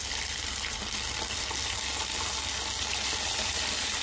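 Water poured into a hot kadai of frying onion, green chilli and curry-leaf tempering, hissing and sizzling loudly and steadily as it hits the hot oil.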